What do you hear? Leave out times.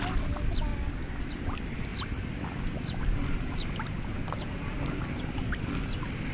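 Catfish splashing and thrashing in a shallow muddy puddle: many small, sharp splashes.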